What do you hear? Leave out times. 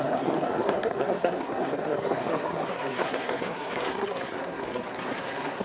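Iceboat's steel runner blade skating fast over hard pond ice: a loud, steady, rushing drone.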